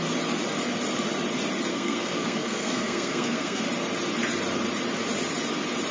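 Steady, even rushing of water, like an aquarium pump or aerator running.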